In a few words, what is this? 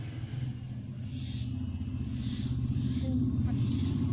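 rumble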